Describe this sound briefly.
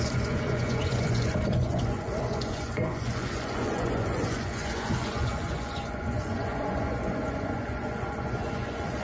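Water running steadily from a kitchen faucet into a stainless steel sink, rinsing soap suds out after scrubbing.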